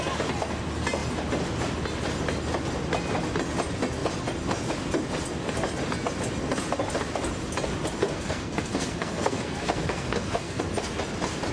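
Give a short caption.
Freight train of container flatcars rolling past, wheels clattering steadily over the rail joints.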